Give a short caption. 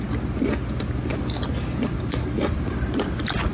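A person chewing a mouthful of broccoli and chicken close to the microphone.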